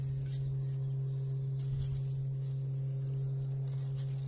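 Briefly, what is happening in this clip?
Gritty potting mix of soil and perlite being scooped with a metal trowel, trickled into a small plastic pot and pressed down by hand.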